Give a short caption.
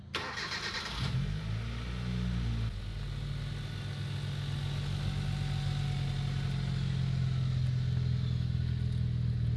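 Car engines running at low speed with a steady low rumble, the cars being moved about.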